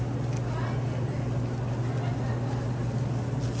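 Refrigerated deli display case running with a steady low hum, under a hiss of store background noise.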